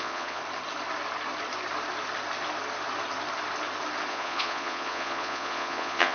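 Potato and raw papaya curry simmering in a kadai over a raised flame, its gravy reducing, bubbling with a steady, even hiss. A couple of faint taps come near the end.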